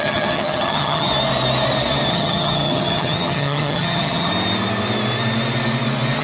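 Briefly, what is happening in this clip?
Electric drive motors and gearboxes of a Power Wheels Jeep Wrangler ride-on toy whining as it drives over grass.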